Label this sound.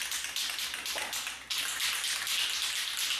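spray can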